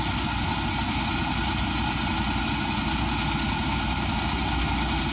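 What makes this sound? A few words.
semi truck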